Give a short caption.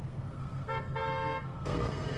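Street traffic with a steady low engine hum.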